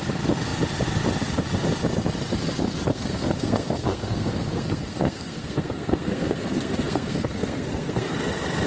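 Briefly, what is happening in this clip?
Motorbike riding along a paved road: engine and tyre noise under a choppy rush of wind over the microphone.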